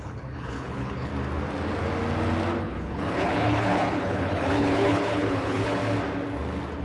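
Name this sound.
monster truck engine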